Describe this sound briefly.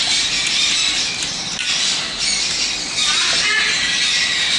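Baby macaw chicks begging for food: constant high-pitched squealing and chattering calls.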